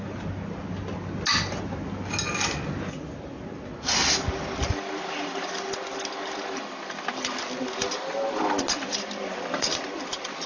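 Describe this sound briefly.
Metal hand tools clinking and jangling as a socket wrench with an extension is fitted to and worked on the cylinder head nuts of a Honda CBR250R engine.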